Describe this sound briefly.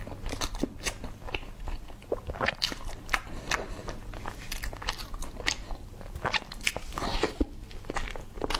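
Close-miked eating of a filled baked bun: biting and chewing with many sharp, wet mouth clicks and smacks.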